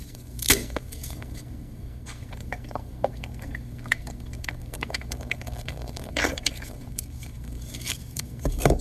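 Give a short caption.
Dyed gym chalk blocks snapped apart by hand, giving several sharp cracks.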